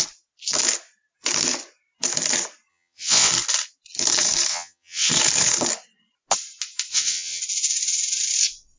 Noise removal and compressor applied. Sounds include:
- light, hollow coin dropped into a small bag of coins
- heavier coin dropped into a small bag of coins
- coin tossed on floor, leveling out
- coin tosses on floor, bouncing back
coins, money